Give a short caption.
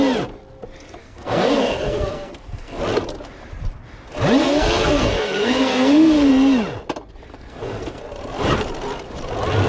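Electric off-road motorcycle's motor whining in repeated bursts, its pitch rising and falling with the throttle on a steep rocky climb, over a constant rough noise of tyres on dirt and rock.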